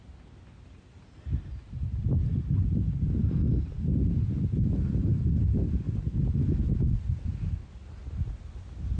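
Wind buffeting the microphone: an irregular, gusting low rumble that starts about one and a half seconds in and eases off near the end.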